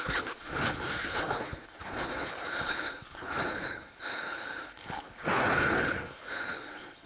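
A dirt-bike rider breathing hard inside a helmet, in heavy irregular puffs from the exertion of wrestling the bike up a rock step, with one louder burst about five seconds in.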